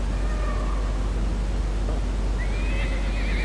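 A high, quavering cry that rises and then wavers, starting about two and a half seconds in, over a steady hiss and low hum.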